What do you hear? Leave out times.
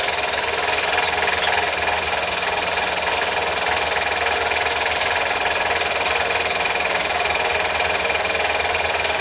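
A small machine running steadily, with a constant whirr and a low hum.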